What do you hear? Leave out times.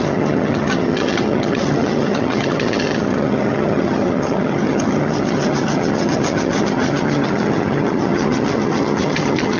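A crayon rubbing on paper in rapid back-and-forth strokes as an area is coloured in, a steady dry scratching with no break.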